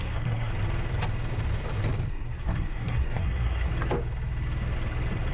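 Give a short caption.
Kubota compact tractor's diesel engine idling, heard close up.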